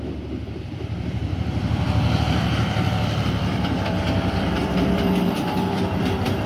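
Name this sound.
train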